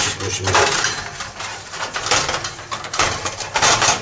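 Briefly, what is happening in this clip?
Handling noises as marinade is brushed and rubbed by gloved hands onto raw lamb ribs in a metal baking tray: irregular rubbing with light clatter and knocks against the tray.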